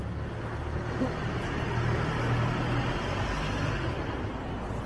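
A motor vehicle's engine running as it passes close by in street traffic, its hum and rush swelling to the loudest around the middle and easing off near the end.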